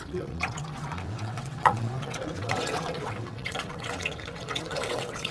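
Used engine oil dripping and trickling from the Nissan Clipper into a metal drain tray, with small splashes and clinks and one sharp metallic click about one and a half seconds in, over a steady low hum.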